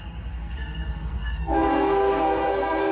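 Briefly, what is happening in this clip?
Union Pacific diesel freight locomotives' air horn sounding the grade-crossing pattern: a long blast, a short one.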